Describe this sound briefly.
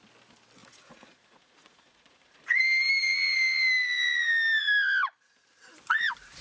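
A person screams.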